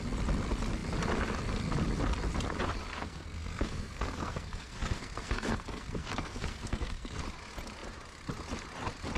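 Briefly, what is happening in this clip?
2021 Giant Reign Advanced Pro 29 full-suspension mountain bike rolling down a rocky dirt trail. Its tyres crunch over soil and stones under a low rumble.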